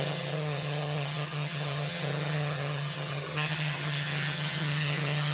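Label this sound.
orbital sander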